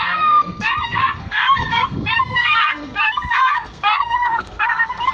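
Pit bull yelping in a rapid run of short, high cries, several a second, after being struck by a car that ran over its foot and chest.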